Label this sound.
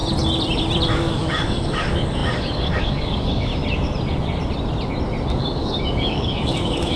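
bird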